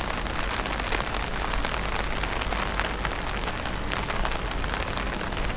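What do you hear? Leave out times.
Steady rain pattering, dense fine drops heard close to the microphone, over a low steady rumble.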